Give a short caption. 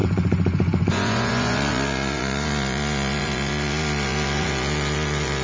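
Honda CRF150L's single-cylinder four-stroke engine running through a Norifumi Noctus T3 aftermarket slip-on exhaust.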